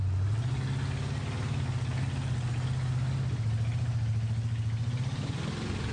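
Off-road vehicle's engine running under load as it crawls up a rocky hill climb, its pitch rising and falling a few times as the throttle is worked.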